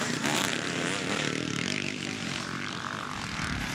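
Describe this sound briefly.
Classic motocross bikes racing, their engines revving hard and easing off in turn, with more than one engine heard at once.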